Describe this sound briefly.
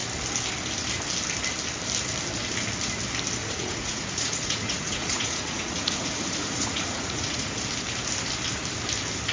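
Steady rain falling: an even hiss of drops with many small, crisp drip ticks scattered through it.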